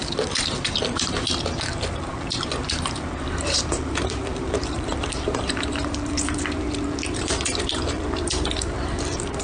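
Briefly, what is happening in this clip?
Close-miked chewing and eating of rice noodles in spicy broth: a run of wet mouth clicks and smacks.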